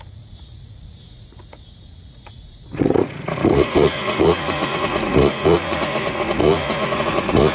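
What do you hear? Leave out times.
Freshly rebuilt Honda CR85R 85cc single-cylinder two-stroke dirt bike being kick-started.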